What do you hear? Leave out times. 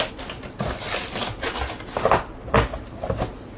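Plastic wrapping and trading card packs crinkling and crackling in the hands as a box of Topps Museum Collection baseball cards is unwrapped and its packs handled: irregular sharp clicks and rustles.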